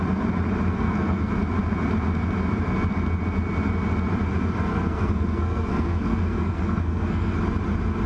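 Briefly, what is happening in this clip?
An AV-8B Harrier's Rolls-Royce Pegasus turbofan heard from inside the cockpit in flight: a loud steady rush over a low drone.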